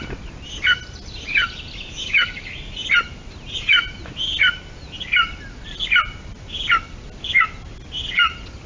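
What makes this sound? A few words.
eagle chick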